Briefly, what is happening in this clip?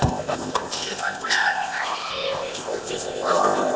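Several voices shouting and calling out across a football pitch during play, overlapping and unclear.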